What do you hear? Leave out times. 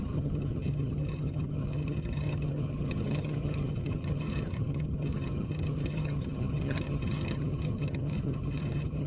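Wind rushing over a microphone mounted on a hang glider in flight, a loud, steady low rumble with gusty buffeting.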